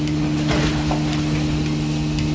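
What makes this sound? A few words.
milking machine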